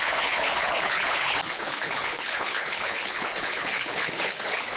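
A crowd applauding, heaviest in the first second and a half, then thinning to scattered clapping. The applause greets the couple's mutual acceptance of the match.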